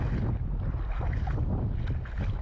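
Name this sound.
wind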